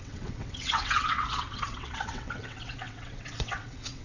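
Tea poured from a paper takeaway cup into a china teacup, the stream starting about a second in, loudest at first and then thinning out, with a sharp click near the end.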